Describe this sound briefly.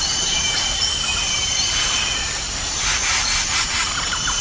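Outdoor ambience of birds and insects chirping.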